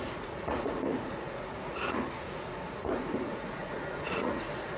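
Scissors snipping through fabric, trimming the corners of a stitched fabric face mask: about five sharp snips at uneven intervals, the loudest near the end.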